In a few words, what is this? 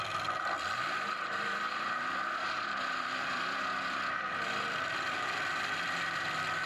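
dragster engine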